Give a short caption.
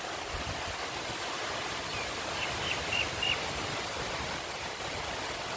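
Steady rush of sea surf, with wind now and then buffeting the microphone.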